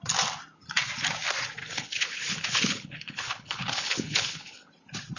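Sheets of paper rustling as pages of handwritten notes are handled and turned, in a series of irregular swishes.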